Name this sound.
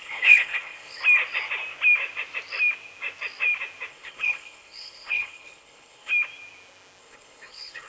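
animal calls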